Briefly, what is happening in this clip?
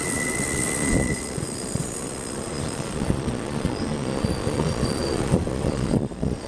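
Train wheels on rails heard at an open coach window: a steady rumble and clatter of wheels over rail joints as another train's coaches pass on the next track.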